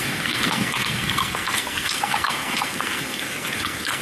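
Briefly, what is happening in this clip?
A dog chewing a caught moth: faint small crunches and clicks.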